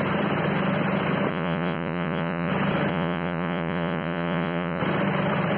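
Mahindra Yuvo 575 DI tractor's diesel engine running steadily, driving a large winnowing fan that gives a constant rush of air.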